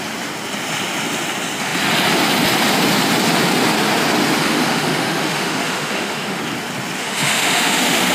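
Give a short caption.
Small waves breaking and washing up on a sandy beach.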